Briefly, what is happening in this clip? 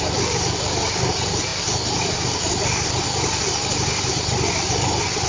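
Combine harvester and tracked round baler running together in the field, a steady engine hum with a high hiss over it.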